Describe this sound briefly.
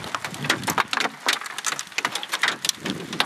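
Hailstones falling and striking: a dense, irregular patter of sharp cracks and taps over a steady hiss of rain.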